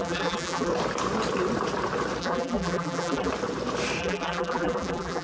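A pot of goat meat stock with palm oil boiling steadily on the stove: a faint, even bubbling, with a few light clicks of handling.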